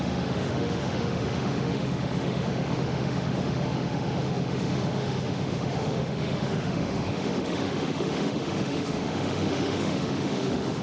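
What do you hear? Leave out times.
Diesel locomotives hauling a long train of loaded coal hoppers: a steady low engine drone over rolling rail noise.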